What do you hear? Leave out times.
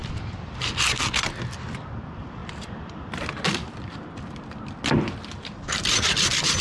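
A saw cutting through a tree limb in three bouts of quick rasping strokes, with scattered knocks between them and one sharp knock shortly before the last bout.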